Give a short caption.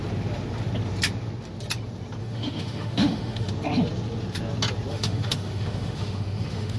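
Steady low rumble of an airliner cabin as the plane rolls on the ground.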